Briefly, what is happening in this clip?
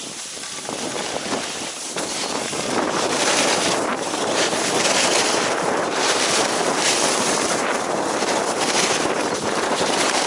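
Wind rushing over the microphone and skis hissing on packed snow as the skier gathers speed down the slope.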